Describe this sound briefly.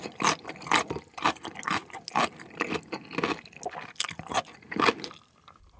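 Close-miked wet chewing and mouth smacking on a large juicy steamed dumpling (wang-mandu), with many small clicks.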